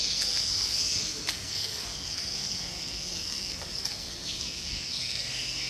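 Insects chirping, a continuous high-pitched drone with a few faint ticks, stopping abruptly shortly before the end.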